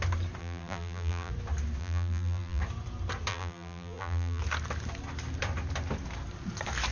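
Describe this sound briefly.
Scattered irregular clicks and rustles with an uneven low rumble, from a handheld phone being moved about and touched.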